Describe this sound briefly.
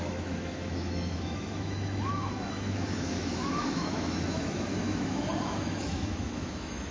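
Steady low mechanical hum and rumble of ride machinery beside the F.L.Y. flying coaster.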